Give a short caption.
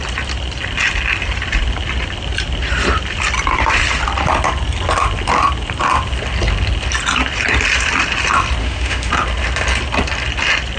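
Plastic spoon scraping and clicking in a foam cup of chicken soup with crackers, mixed with quiet eating sounds.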